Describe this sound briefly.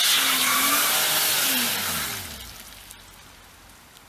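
BMW Z3 roadster drifting: tyres squealing loudly over the engine revving up and down.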